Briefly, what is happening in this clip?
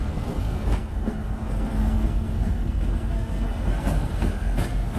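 Two-section diesel locomotive passing close by, its diesel engines running with a steady low drone.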